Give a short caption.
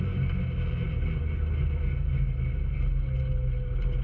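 Trailmaster 150 go-kart's engine running and changing speed as the kart drives over rough dirt, with scattered knocks and rattles from the bumps.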